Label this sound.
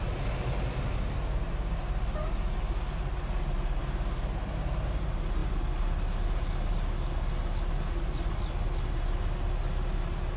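truck engine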